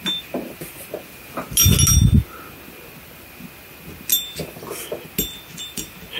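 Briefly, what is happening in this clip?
Light metallic clicks and clinks as an RMR red-dot optic is set on a Glock slide and its mounting screws are placed and started with a screwdriver.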